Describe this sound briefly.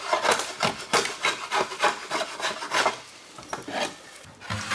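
A hand blade shaving a wooden barrel stave.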